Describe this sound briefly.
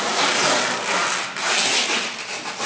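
Plastic CRT monitor cases being slid and shoved across a wooden pallet and against each other as they are stacked: an irregular run of rough scrapes and rubs.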